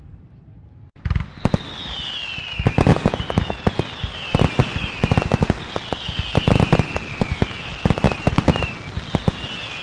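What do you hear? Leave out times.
Big fireworks display.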